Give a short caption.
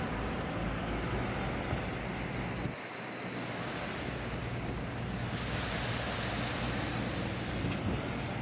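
Heavy diesel earthmoving machinery running steadily under load.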